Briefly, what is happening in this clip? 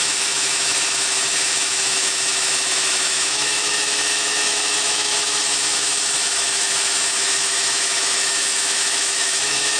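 Workshop power tools shaping wooden knife-handle scales: a bandsaw cutting wood.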